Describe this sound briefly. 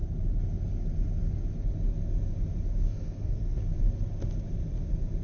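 A car's cabin noise while it is driven along a snow-covered street.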